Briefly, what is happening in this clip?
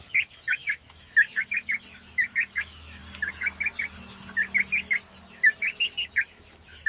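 Young chicks peeping, high short chirps in quick runs that go on throughout.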